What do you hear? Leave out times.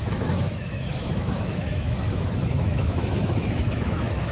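Double-stack intermodal well cars of a freight train rolling past at speed: a heavy rumble of steel wheels on rail with occasional clacks.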